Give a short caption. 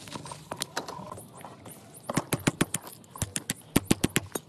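Sharp knocks and clicks at an irregular pace.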